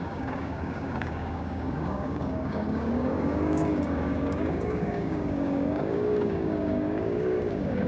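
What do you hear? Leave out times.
Personal watercraft engine running hard on open water, its pitch rising and falling over and over as the craft runs across the water.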